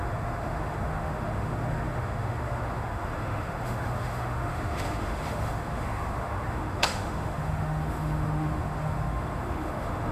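A disc golf drive: a few faint footfalls of the run-up, then a single sharp snap about six and a half seconds in as the disc is thrown, over a steady low outdoor hum.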